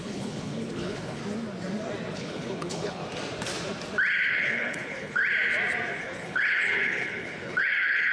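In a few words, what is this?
buzzer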